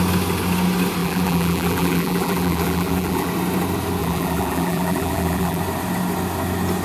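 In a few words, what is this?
combine harvester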